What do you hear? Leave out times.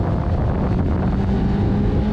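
Motorcycle engine running at a steady cruise, its pitch drifting gently up and down with speed, under loud wind buffeting on the microphone.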